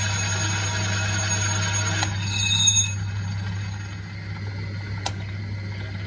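Atlas metal lathe running while its tool takes light cuts in an aluminium brake-disc adapter, a few thou at a time. About two and a half seconds in, the cutting noise gives way to a brief high-pitched ring, then the lathe's steady hum continues, with a single click near the end.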